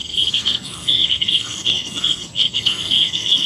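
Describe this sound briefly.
Birds chirping and calling continuously in a dense chorus, with a steady insect drone underneath.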